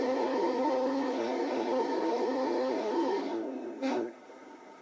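A 1956 Northern Pacific diesel locomotive's air horn sounds in one long blast of about three and a half seconds, then a short second blast about four seconds in.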